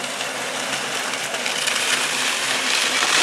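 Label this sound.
ambient noise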